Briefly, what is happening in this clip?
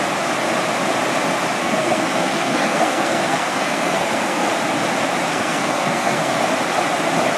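Whitewater rapids rushing steadily, an even churning noise that does not change or break.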